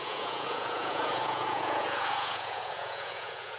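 Distant engine passing: a steady hiss with a faint low hum that swells to its loudest about halfway through, then fades.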